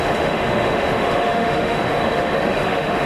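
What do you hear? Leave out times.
EMD SD50 diesel-electric locomotive running steadily with the train under way, its 16-cylinder EMD 645 diesel engine giving an even, unchanging drone.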